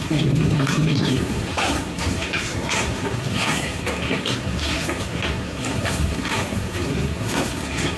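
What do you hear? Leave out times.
Close-up eating sounds: wet chewing and smacking of a man eating noodles and vegetables by hand.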